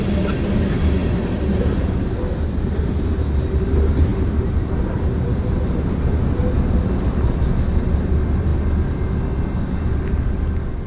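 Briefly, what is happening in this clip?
Freight train of covered hopper cars rolling past fast: a steady rumble of steel wheels on rail with rapid clickety-clack and rattling.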